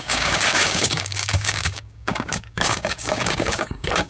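Cardboard trading-card box being opened and handled: rustling and scraping as the inner cardboard sleeve slides against the outer box, then a brief pause and a few sharp crinkles and taps.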